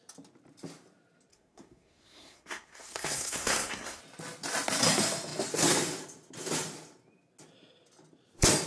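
Wire-mesh cage trap being handled and set into place: light clicks, then a stretch of rattling and scraping wire, and a single sharp clack near the end.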